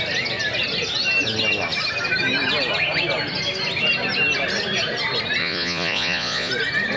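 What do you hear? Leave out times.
Several white-rumped shamas (murai batu) singing at once in a contest round: a dense, unbroken tangle of overlapping whistles, trills and chirps, with voices murmuring underneath.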